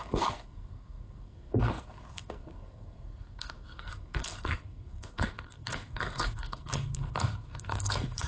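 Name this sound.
slime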